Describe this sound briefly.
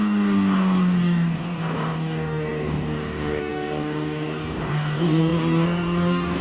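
BMW S1000RR race bike's inline-four engine heard onboard at racing speed.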